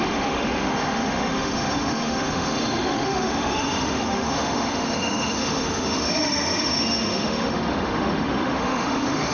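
E2 series Shinkansen train moving slowly along the platform with a steady rumble and hiss. Thin, high metallic squealing tones run through the middle of it.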